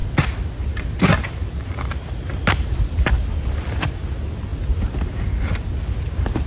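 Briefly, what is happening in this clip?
Small folding shovel chopping and scraping into forest soil and roots.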